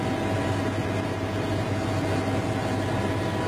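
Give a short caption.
Helicopter engine and rotor noise heard from on board, steady and unbroken, with a deep drone and a constant whine above it.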